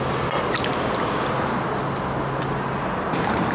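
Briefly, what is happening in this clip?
A metal ladle scooping meat broth from a cast-iron cauldron and pouring it into a bowl, with liquid sloshing and a steady hiss underneath.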